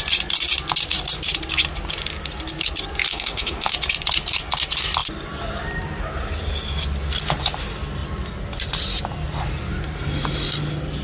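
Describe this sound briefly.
Filler paste being mixed and spread with a plastic spatula and putty knife.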